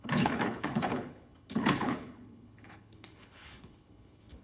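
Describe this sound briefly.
Plastic toy-kitchen pieces (dishes, utensils and the toy cabinet) clattering and knocking as a small child handles them.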